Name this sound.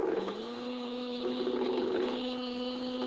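humming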